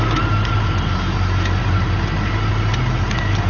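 An engine running steadily, a constant low drone with a hum of fixed low tones and a few faint clicks.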